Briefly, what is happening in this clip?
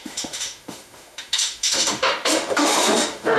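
Metal clanks and knocks from tools and parts being handled around a table saw's rails and clamps.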